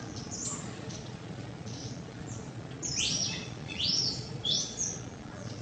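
A series of high-pitched animal calls: about five short squeals in the second half, each rising and then falling in pitch, with a few fainter ones earlier.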